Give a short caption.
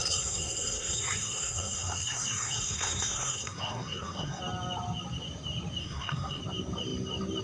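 Night-time field ambience.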